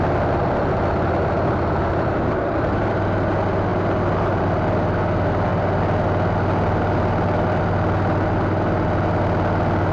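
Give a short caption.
Motorcycle engine running at a steady cruising speed, with steady wind noise over the microphone.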